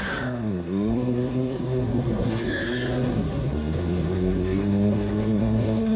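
Stunt motorcycle engine revving, its pitch dropping and climbing twice before holding a steady high note, with two short tyre squeals, one at the start and one about two seconds in.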